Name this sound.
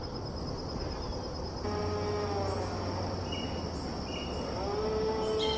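insects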